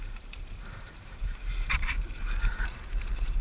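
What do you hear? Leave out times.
Mountain bike rattling down a dirt singletrack: tyre and trail noise with low wind rumble on the mic, broken by a few sharp clacks from the bike over bumps.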